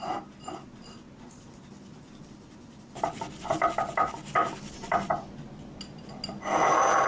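Bamboo matcha whisk (chasen) scraping and swishing through matcha in a ceramic bowl. A few short strokes, a pause, then a run of quick separate strokes, and near the end a fast continuous whisking lasting about a second, the loudest part, as the tea is frothed.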